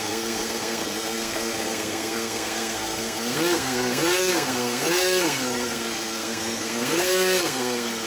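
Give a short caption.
OS Max NSU Wankel nitro rotary model aircraft engine running steadily with its propeller at idle.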